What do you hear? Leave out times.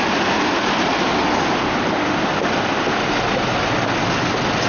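Road traffic on a busy city street: a steady rush of cars and trucks driving by.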